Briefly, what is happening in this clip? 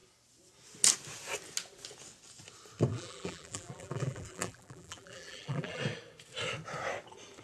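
Irregular bumps, clicks and rubbing of a handheld phone against bare skin, mixed with hard breathing from exertion.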